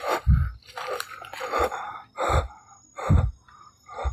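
Footsteps crunching on dry leaf litter, a few uneven steps with dull thuds, over a faint steady high drone of night insects.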